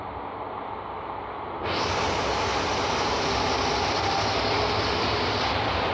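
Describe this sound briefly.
Shikoku Mannaka Sennen Monogatari, a KiHa 185 diesel railcar train, moving past close by.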